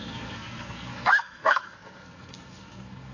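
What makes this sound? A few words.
dog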